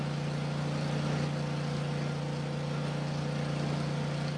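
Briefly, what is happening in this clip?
Engine of a Hud-Son Oscar 36 band sawmill running steadily.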